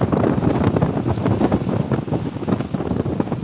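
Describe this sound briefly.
Steady wind rushing and buffeting the microphone aboard a moving motorboat, with the boat's running noise mixed in beneath.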